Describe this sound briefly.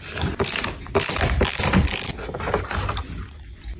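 Irregular small clicks, taps and rustling from hands working on a thermostat install: a screwdriver on the plastic wall base, the unit lifted from its packaging, and the thermostat body handled against the wall.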